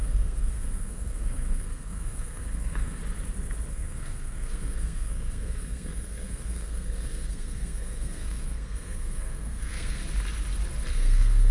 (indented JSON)
{
  "title": "Berlin Bürknerstr., backyard window - Hinterhof / backyard ambience",
  "date": "2021-07-28 22:44:00",
  "description": "22:44 Berlin Bürknerstr., backyard window\n(remote microphone: AOM5024HDR | RasPi Zero /w IQAudio Zero | 4G modem",
  "latitude": "52.49",
  "longitude": "13.42",
  "altitude": "45",
  "timezone": "Europe/Berlin"
}